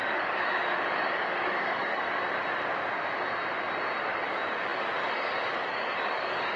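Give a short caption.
Boeing 767-300's twin GE CF6-80C2 turbofan engines running at taxi power as the airliner taxis past. A steady jet rush with a high fan whine grows gradually louder as the aircraft draws nearer.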